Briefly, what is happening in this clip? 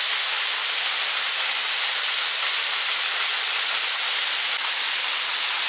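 A small 6-metre waterfall pouring steadily: an even, unbroken rush of falling water, bright and hissy with little deep rumble.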